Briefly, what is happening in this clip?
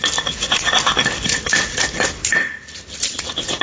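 Stone pestle grinding wet chilli spice paste in a stone mortar (ulekan and cobek): continuous gritty rubbing and scraping, broken by frequent sharp knocks of stone on stone. The harder knocks leave a brief high ring.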